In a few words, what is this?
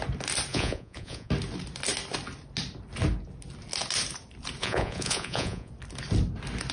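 slime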